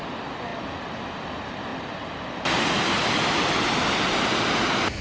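Tortum Waterfall's falling water: a steady rushing noise, fainter at first, that jumps suddenly much louder about halfway through and drops back just before the end.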